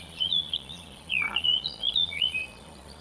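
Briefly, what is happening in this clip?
Common merganser (goosander) ducklings peeping: a dense chatter of short, high chirps in quick clusters with brief pauses.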